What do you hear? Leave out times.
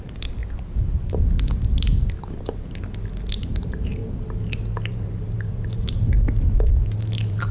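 Close-miked wet mouth sounds: lip smacks and quick sticky clicks from lip-glossed lips, scattered throughout. Several deep, muffled low rumbles come up against the microphone.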